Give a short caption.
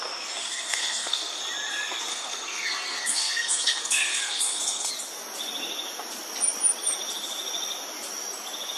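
Tropical forest insects droning on one steady high pitch, with scattered short bird chirps and calls over them.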